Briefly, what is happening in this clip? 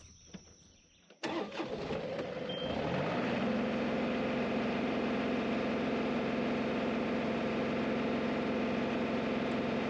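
John Deere compact tractor's diesel engine running steadily, heard from the operator's seat.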